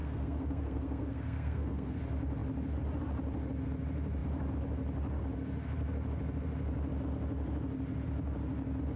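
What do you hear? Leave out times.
Passenger ferry's engines running steadily under way: a loud, even drone with a strong low hum.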